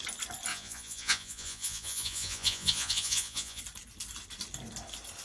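Small metal bolts being handled and fitted by hand into a wooden crib frame: light, irregular clicks and metallic rattles.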